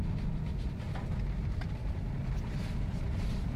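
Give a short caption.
Inside the cabin of a Subaru Impreza STI driving on a snow and ice track: a steady low rumble of its turbocharged flat-four engine mixed with tyre and road noise.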